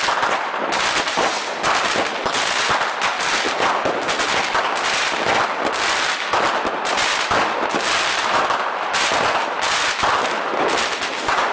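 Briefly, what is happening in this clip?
Fireworks going off: a couple of separate bangs.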